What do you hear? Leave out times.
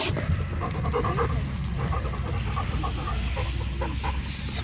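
A chocolate Lab panting close to the microphone.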